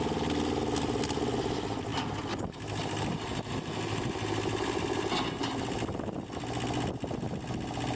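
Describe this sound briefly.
Kubota L1501DT diesel tractor engine running, its speed rising and falling several times.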